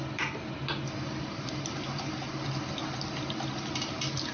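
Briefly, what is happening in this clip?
Tap water running into a bathroom sink while makeup brushes are washed and rubbed over a silicone brush-cleaning pad, over a steady low hum.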